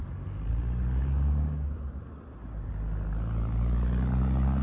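Road traffic: the deep drone of a passing vehicle's engine. It dips about one and a half seconds in, then grows louder and rises slowly in pitch as an engine accelerates.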